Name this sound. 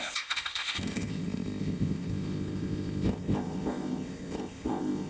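motorcycle engine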